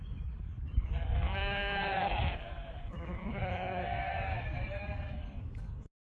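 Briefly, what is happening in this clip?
Alpine ibex bleating: two drawn-out, goat-like calls over a low rumble.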